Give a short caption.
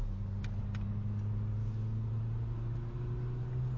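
Car engine heard from inside the cabin, running under load, its pitch climbing and dropping through gear changes.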